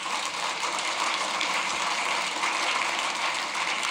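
Audience applauding, a steady spread of clapping that starts suddenly.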